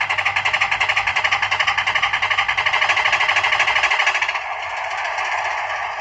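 Simulated diesel engine sound from a model Class 20 locomotive's DCC sound decoder, played through the model's small speaker. It starts abruptly as a loud, fast rhythmic throb and drops to a quieter, steadier running sound about four and a half seconds in.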